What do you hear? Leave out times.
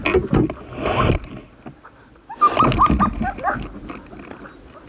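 Sled dogs in harness barking and yelping in short bursts.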